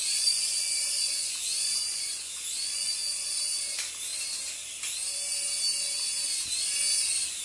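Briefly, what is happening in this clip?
Small toy RC helicopter's electric rotor motors whining as it hovers.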